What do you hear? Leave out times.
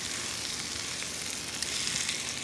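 Chopped vegetables (onion, bell pepper, tomato) sizzling steadily in a hot nonstick skillet, with metal tongs clicking against the pan now and then as they are tossed.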